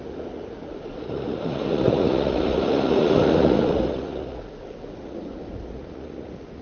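Small waves washing up onto a sandy shore at low tide, one wash swelling louder about a second in and fading away a few seconds later.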